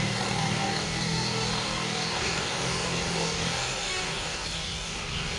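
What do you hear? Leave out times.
Electric jigsaw cutting plywood, its motor whining steadily.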